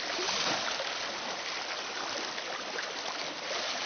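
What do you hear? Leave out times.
Lake water lapping and splashing among granite boulders at the shoreline.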